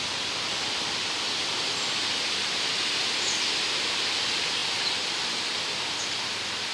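Steady outdoor ambience: an even rustling hiss, with a couple of faint, short chirps about midway.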